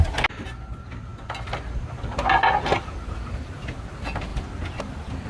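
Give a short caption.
Clay roof tiles clacking against each other as they are handled and stacked.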